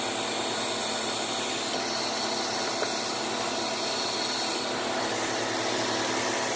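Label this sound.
vacuum cleaner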